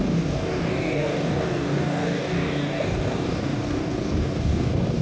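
A steady low engine drone.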